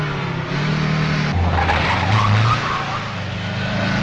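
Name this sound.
car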